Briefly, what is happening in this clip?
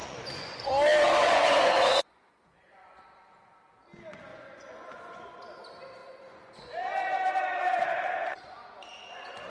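Basketball game sound in an echoing gymnasium: a ball bouncing, short squeaks, and players' voices.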